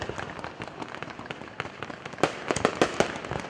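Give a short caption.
Fireworks display: a continuous crackle of small bursts.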